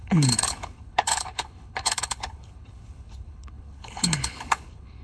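Ratchet wrench clicking in four short bursts as it snugs a threaded oil drain plug back in.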